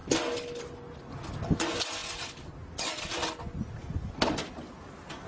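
A metal clank at the front-loading washing machine's door and drum, with a short ring after it, followed by several brief rustling, scraping noises.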